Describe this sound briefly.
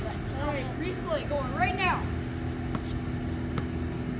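Boys' voices talking and calling out in short bursts over a steady low hum.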